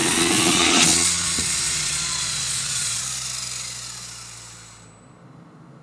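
A launcher driven by two BuWizz electric motors whirs as it spins up a LEGO Technic top, loudest about half a second in. The released top then spins in a bowl with a whirring hum that dies away over a few seconds.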